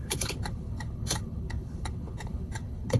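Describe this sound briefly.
The 4Runner's 4.0 L V6 idling in Park, a faint steady low hum heard inside the cabin. Light scattered clicks sound over it.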